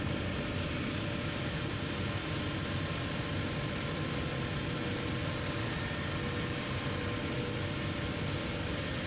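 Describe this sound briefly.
Cobbler's shoe finishing machine running steadily, its sanding belt smoothing the rough-cut edge of a rubber lug sole and midsole pressed against it.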